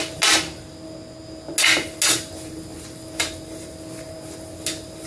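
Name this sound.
dough scraper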